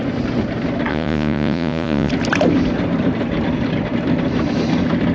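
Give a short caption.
Paddling a plastic sit-in kayak: the paddle sweeps through the water and water washes along the hull, over a steady low drone.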